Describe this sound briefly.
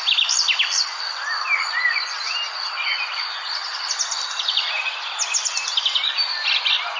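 Several songbirds chirping and singing in a busy, overlapping chorus of short calls and trills, over a steady thin high tone and a soft hiss.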